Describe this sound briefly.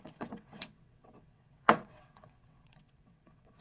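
A star-bit screwdriver twisted by hand in a hole in the plastic case of a Devo 7e radio transmitter, boring the hole wider: irregular small clicks and scraping of the bit against the plastic.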